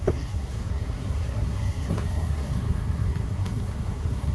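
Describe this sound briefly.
Street traffic.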